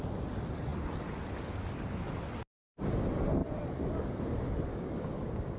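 Sea surf washing and breaking over a rock shelf, under steady wind buffeting the microphone. The sound cuts out completely for a moment about halfway through.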